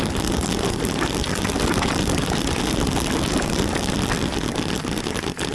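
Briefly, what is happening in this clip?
Wind rushing over the microphone, over the rumble and rattle of a mountain bike rolling fast downhill.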